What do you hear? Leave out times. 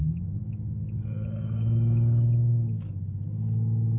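Infiniti G37's VQ V6 pulling under acceleration through a straight-piped exhaust with the catalytic converters deleted, heard from inside the cabin.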